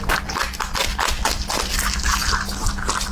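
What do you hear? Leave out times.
A rabbit biting and chewing dry pressed green hay cakes.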